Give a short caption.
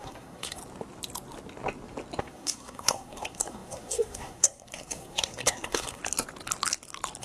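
Close-miked chewing and biting of pan-fried hotteok dumplings, with many sharp wet mouth clicks and crunches.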